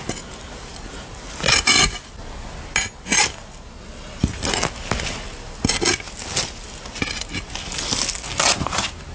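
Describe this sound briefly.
Small folding shovel digging into leaf litter and soil: irregular scrapes, crunches and sharp clinks.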